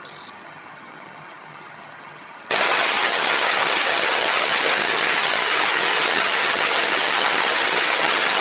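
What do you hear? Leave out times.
Small forest stream splashing over a low cascade.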